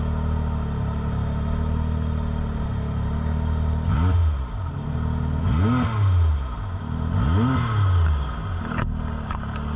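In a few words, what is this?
UTV engine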